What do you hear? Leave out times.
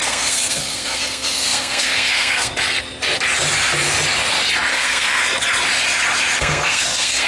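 Water-and-shampoo spray from a Prima Bathing System nozzle running steadily onto a soapy dog's coat in a stainless-steel tub.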